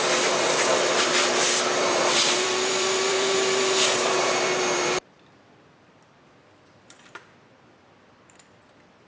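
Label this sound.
power drill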